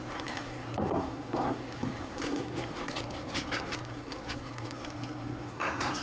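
Kitchen utensils and dishes being handled: scattered clicks, clinks and knocks, the sharpest about half a second in.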